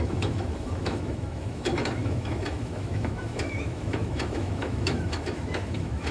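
Swan pedal boat's pedal drive clicking and knocking irregularly as it is pedalled, over a steady low rumble.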